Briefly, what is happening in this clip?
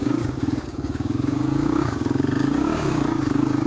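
Honda ATC350X three-wheeler's single-cylinder four-stroke engine running as it is ridden along a wooded trail, the throttle easing off briefly several times and opening up again.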